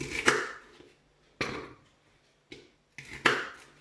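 Knife cutting through an onion onto a plastic cutting mat. About four sharp knocks come roughly a second apart.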